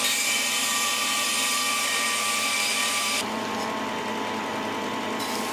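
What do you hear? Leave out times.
Belt grinder running with a steel knife blade held against the abrasive belt over the contact wheel: a steady grinding hiss with a ringing whine from the machine.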